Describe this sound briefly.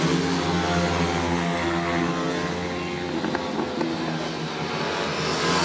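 Several single-cylinder pit bike engines racing at once, revving up and down in overlapping pitches as the riders accelerate and shift through the corners.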